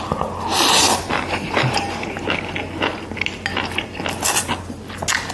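Close-up chewing and slurping of a mouthful of spicy mao cai, with many wet smacking clicks and a louder slurp about half a second in.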